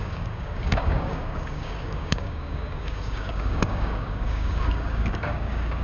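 Metal curtain-strap buckles on a curtainsider trailer being unlatched one after another, giving three sharp clacks about a second and a half apart over a steady low rumble.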